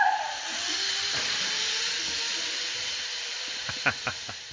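Zip-line pulley trolley running along a steel cable: a steady hiss with a faint thin whine, fading toward the end, then a few sharp clicks about four seconds in. A short rising cry at the very start.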